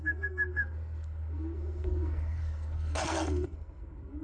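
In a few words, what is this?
pigeon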